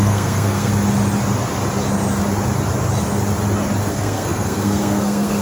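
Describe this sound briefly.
Honeybees buzzing around an opened, crowded hive: a steady low hum that swells and fades as bees fly near and away.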